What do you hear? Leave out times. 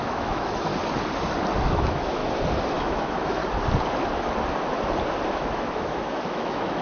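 Shallow, fast mountain stream rushing over rocks and boulders close to the microphone: a steady, even rush of water.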